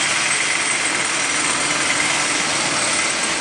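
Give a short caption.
Handheld electric power hammer working into a concrete floor slab, running steadily with a high whine over its noise.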